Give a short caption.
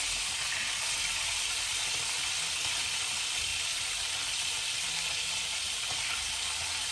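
Thin slices of meat sizzling in hot oil in a frying pan, a steady hiss.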